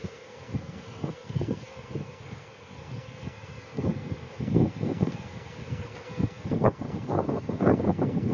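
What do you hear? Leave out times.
Honey bees buzzing around an open hive: a steady hum, with single bees wavering close past the microphone now and then.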